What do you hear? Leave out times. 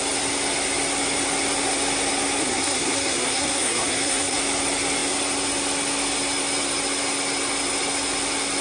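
TR-8000 fog humidifier running steadily as it blows thick mist: a constant motor hum over an even rush of air.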